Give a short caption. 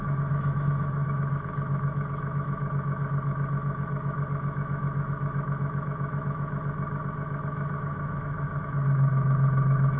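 Forest machine's diesel engine running steadily, heard from inside the cab.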